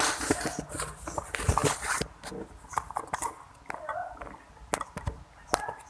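Camera phone being handled right at the microphone: a loud knock at the start, then about two seconds of rubbing and scraping, then scattered knocks and three sharp clicks near the end.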